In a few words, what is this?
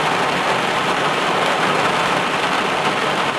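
rain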